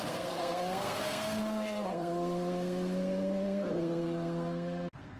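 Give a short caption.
Rally car engines at full throttle on a dirt stage, in two passes: each time the engine note climbs hard and drops back in quick gear changes, over tyre and gravel noise.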